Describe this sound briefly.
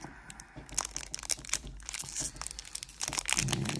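Foil-lined trading card pack wrapper crinkling and crackling as fingers work at its crimped end and tear it open.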